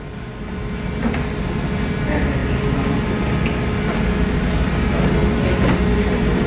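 Steady low rumble of the ship's machinery with a constant hum running through it, growing louder over the first few seconds, with a few faint knocks.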